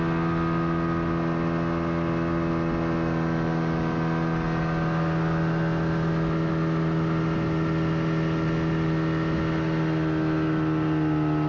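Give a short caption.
Boat engine running steadily as the boat travels under way.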